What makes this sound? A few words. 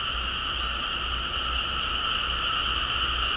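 frog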